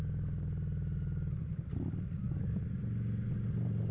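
Harley-Davidson Street Rod's 750 cc V-twin engine running steadily while riding, a deep, even engine note.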